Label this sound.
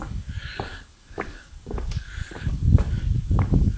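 footsteps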